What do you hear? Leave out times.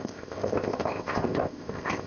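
Close-miked mouth sounds of a person eating watermelon and konjac jelly.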